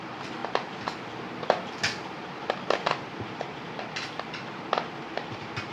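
Marbles clicking and knocking on a plastic marble-solitaire (brainvita) board as they are jumped and lifted off. The clicks are irregular, about two or three a second, and some ring briefly.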